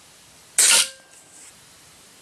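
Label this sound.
air rifle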